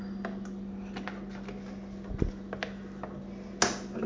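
Light clicks and knocks of a plastic oil bottle being handled over an aluminium pressure cooker as oil is poured in. There is a low knock about halfway through and a sharper click near the end, over a steady low hum.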